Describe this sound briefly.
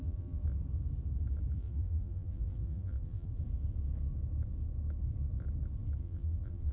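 Road traffic: a loud, steady low rumble of vehicles, with scattered light clicks and knocks.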